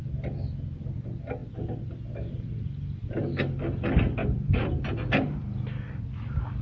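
Steel pin clicking and knocking against the steel square tubing of a loader arm as it is worked through the holes, a quick run of metallic taps from about halfway through and one more near the end. A low steady hum runs underneath.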